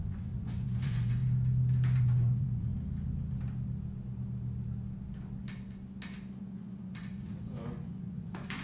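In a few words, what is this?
fishing rod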